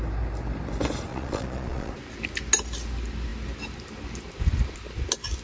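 Metal spoon scraping and clinking against a ceramic plate while scooping fried tofu, with a few short sharp clinks.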